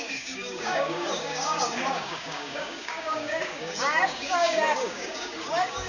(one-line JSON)
{"title": "amsterdam, marnixstraat, melkweg cafe", "date": "2010-07-10 19:19:00", "description": "at the melkweg cafe in the afternoon, watching the soccer wm quarterfinal with a group of dutch fans - goalscreams\ncity scapes international - social ambiences and topographic field recordings", "latitude": "52.36", "longitude": "4.88", "altitude": "-1", "timezone": "Europe/Amsterdam"}